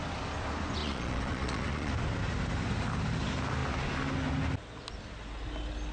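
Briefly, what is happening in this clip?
Outdoor ambience with a steady low rumble and a few faint bird chirps.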